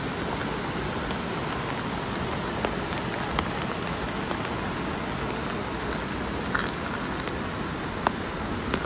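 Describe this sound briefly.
Steady rain falling.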